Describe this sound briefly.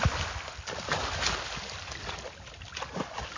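A large fish trapped in a drag net thrashing at a pond's surface.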